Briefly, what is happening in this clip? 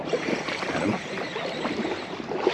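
Small waves lapping at the pond's edge, with wind gusting unevenly across the microphone.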